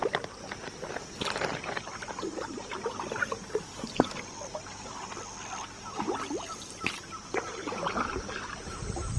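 A hand paddle dipping and pulling through river water beside a wooden canoe, at an unhurried pace: soft, irregular splashes and drips, with a few light knocks.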